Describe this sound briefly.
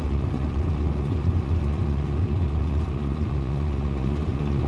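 Ford Cargo 712 light truck's diesel engine running at an even cruise on the highway, with road noise: a steady, deep drone that holds without a break.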